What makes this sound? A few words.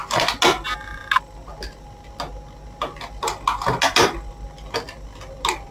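knitting machine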